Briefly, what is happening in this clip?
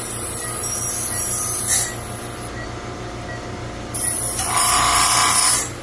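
Ultrasonic dental scaler working along a dog's teeth, running in three bursts of a high whine with the hiss of its water spray.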